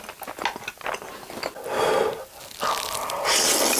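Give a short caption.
Close-miked eating.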